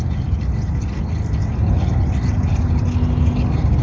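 Thin stream of used engine oil trickling and dripping from a Yamaha XVZ1300's drain-plug hole into a plastic drain pan as the sump drains, over a steady low rumble.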